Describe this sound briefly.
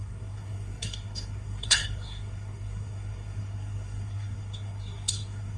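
Low steady hum of idling diesel heavy machinery, with a few sharp metallic clinks and brief high bird chirps.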